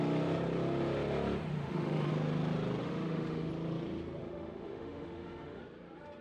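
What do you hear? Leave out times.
A motor vehicle passing close by.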